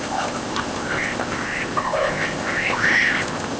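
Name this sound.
duck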